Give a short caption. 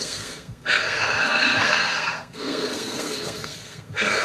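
A man breathing heavily and raggedly: long noisy breaths in and out, four in all.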